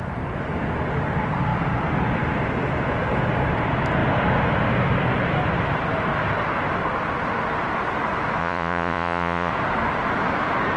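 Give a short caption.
Pratt & Whitney geared turbofan engines of an Airbus A320neo airliner during its landing.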